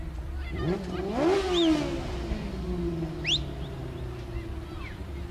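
Race car engine revving up once about a second in and dropping back down, over a steady low engine hum.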